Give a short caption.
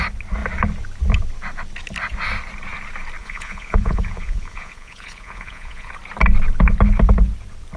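Kayak on choppy water: a continuous wash of paddle and wave splashes, with several heavier low thumps of water against the boat.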